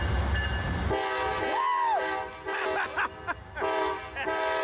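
Amtrak passenger locomotive's multi-note air horn sounding several loud blasts as the train pulls into the station, the first a long blast starting about a second in, over the low rumble of the approaching train.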